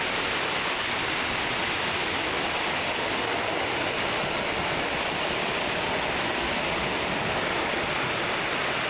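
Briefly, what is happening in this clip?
Freight train of container and tank-container wagons rolling past: a steady rush and rumble of wheels on rails.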